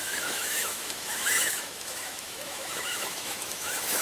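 Wind buffeting the camera microphone: a steady rushing noise that swells in gusts about one and a half seconds in and again near the end. A few short wavering high tones can be heard under it.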